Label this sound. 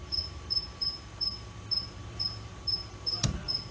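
cricket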